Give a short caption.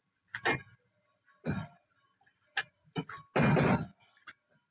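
Hand ratchet wrench clicking in short, irregular bursts as a nut is worked on the tractor's steering linkage, with a few metallic knocks of the tool against the part.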